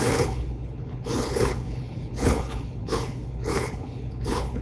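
A man slurping instant cup ramen noodles in about six short slurps, each under half a second and spaced less than a second apart.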